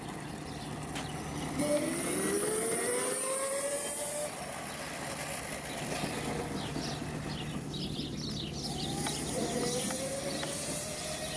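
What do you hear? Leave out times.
Brushless electric motor of a Kunray 3000 W, 72 V go-kart conversion whining as the kart drives laps, its pitch rising several times as it speeds up.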